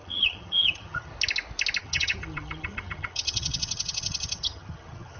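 Wild birds calling: three short, sharp whistled notes in quick succession, then fast rattling trills that run on for a few seconds.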